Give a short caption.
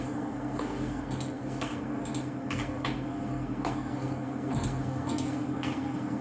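Computer keyboard and mouse clicking in scattered, irregular taps, over a steady low hum.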